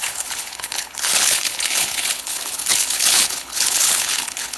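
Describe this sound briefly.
A thin clear plastic bag crinkling and rustling as a cordless reciprocating saw is worked out of it.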